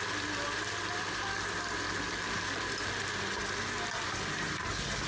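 Potato wedges and minced pork sizzling in a nonstick pot with a steady hiss, while a spatula stirs them; from about halfway through, the spatula knocks and scrapes against the pot a few times.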